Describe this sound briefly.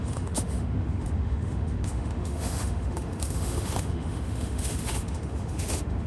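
Wood fire burning in a homemade rocket stove, crackling and snapping.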